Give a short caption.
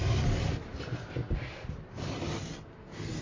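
Snap-off utility knife blade slicing through an EVA foam traction turf sheet along a metal straight edge: a hiss of the blade through the foam, broken by a few short pauses between pulls.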